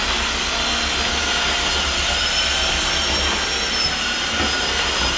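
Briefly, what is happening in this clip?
Tineco Floor One S3 cordless floor washer running steadily with its motor whine, sucking up hair on a tiled floor in auto mode, which raises the suction when it detects dirt.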